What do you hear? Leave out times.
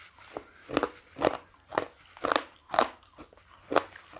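Slate pencil being crunched and chewed.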